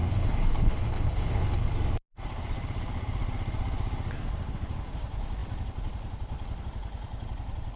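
Royal Enfield Himalayan's single-cylinder engine and the rush of riding, heard from a camera on the moving motorcycle as a steady low rumble. It cuts out briefly twice. After the first break, about two seconds in, it comes back louder, then fades gradually.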